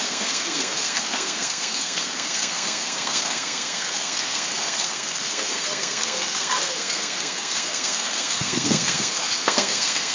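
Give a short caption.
Heavy rain and hail falling, a steady hiss with a few sharp clicks of hailstones striking.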